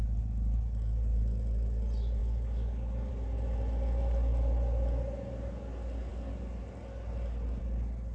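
Domestic cat purring close to the microphone, a low, steady rumble, while her kitten tries to suckle. The purr eases off a little about five seconds in.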